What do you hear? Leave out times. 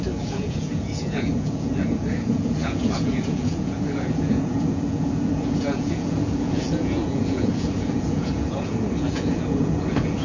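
Steady low rumble inside the passenger car of an SRT high-speed train (a KTX-Sancheon-type trainset) pulling out of a station, with a constant hum from its running gear and motors.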